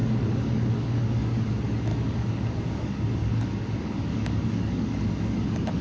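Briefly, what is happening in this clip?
Boeing 777-300ER's General Electric GE90-115B turbofans at taxi power, heard from inside the cabin as a steady low drone with a hum.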